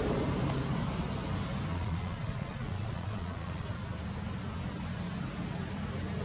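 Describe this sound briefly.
Outdoor ambience.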